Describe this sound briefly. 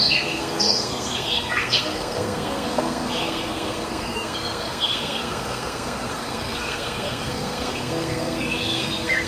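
Woodland ambience: birds chirping in many short calls scattered throughout, over a steady high-pitched insect drone.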